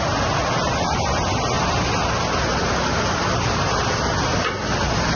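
Steady hissing rush of falling water, with rain just starting on the cooling tower. A single short tick about four and a half seconds in.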